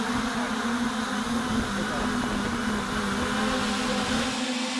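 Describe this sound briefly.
Buzzing drone of the GL-10 Greased Lightning tilt-wing aircraft's ten propellers in flight.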